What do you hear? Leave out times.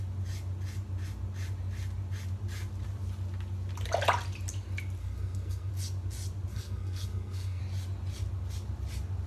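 Double-edge safety razor scraping in short, quick strokes over a lathered, already-shaved scalp on a touch-up pass, with a steady low hum underneath.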